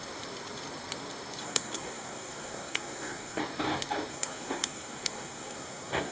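Roborovski dwarf hamsters moving about their sand-bedded cage: faint, scattered sharp clicks, with short scrabbling bursts about three and a half seconds in and again near the end.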